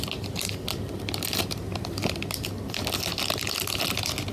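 Thin clear plastic bag crinkling and crackling as it is handled and pulled open by hand. It grows busiest about two and a half seconds in and stops shortly before the end.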